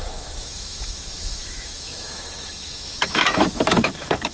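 A steady high insect drone throughout; about three seconds in, a quick run of loud splashes and knocks as a hooked fish thrashes at the surface beside the canoe.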